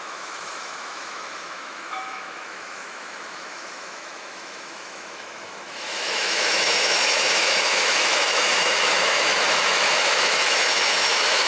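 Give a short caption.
Boeing 737-700's CFM56 turbofan engines running.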